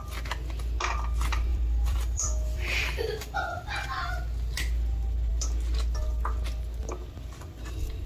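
Scattered light clicks and ticks from seeds being scraped by hand out of a halved young squash, with wet pulp, and dropping into a stainless steel bowl. A steady low hum runs underneath.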